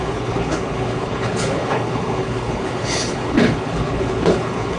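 Two sharp knocks of a bowl against a saucepan, about three and four seconds in, as fresh pineapple is tipped into the pot, over a steady low hum.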